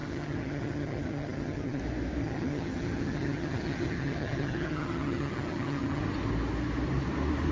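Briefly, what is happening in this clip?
Automatic car wash at work, heard from inside a car: large rotating cloth brushes swishing against the car body and windscreen amid water spray, over a steady machinery hum.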